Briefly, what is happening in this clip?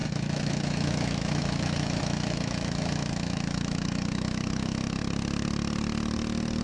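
Briggs & Stratton LO206 single-cylinder four-stroke kart engine running at race pace, heard from on board.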